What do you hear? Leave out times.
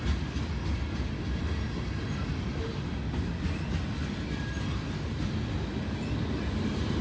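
Freight train cars rolling past at close range: a steady rumble of steel wheels on the rails.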